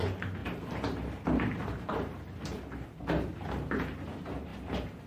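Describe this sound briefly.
Dough for pan mantecado (flour, shortening, eggs, water and yeast) being mixed, with irregular soft knocks and short scraping or rubbing sounds.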